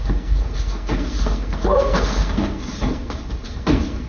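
Hands batting a large rubber balloon up into the air, a few light taps spread over the seconds. A woman's short exclamation, "Oh", comes about two seconds in.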